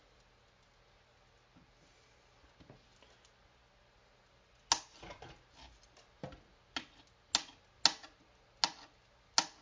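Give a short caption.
Knife blade knocking on a thin plastic cutting board as pheasant back mushroom pieces are cut and moved about. It goes as sharp single knocks: two early on.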